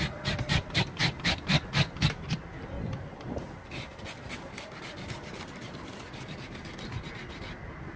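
A hand fish scaler rasping against the scales of a large fish in quick repeated strokes, about four a second. The strokes are loud for the first couple of seconds, then go on more softly.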